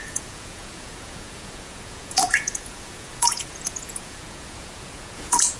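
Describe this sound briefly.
Water drops falling one at a time into still water.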